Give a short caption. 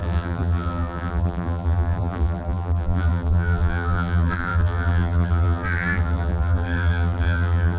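A flock of crows cawing overhead: scattered caws throughout.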